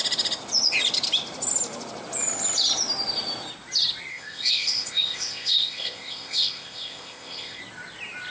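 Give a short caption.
Small garden songbirds singing and calling.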